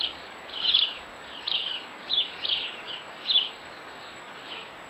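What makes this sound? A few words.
songbird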